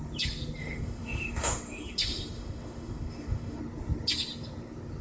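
Blue jay giving short, harsh scolding calls, about five of them at irregular spacing: alarm calls at a cat. Faint short chirps are heard between the calls.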